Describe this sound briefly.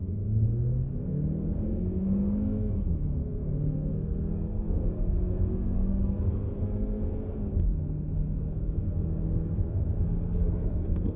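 Mazda CX-30's 150 hp engine under full throttle from a brake-held launch, revs climbing through the gears of the six-speed automatic.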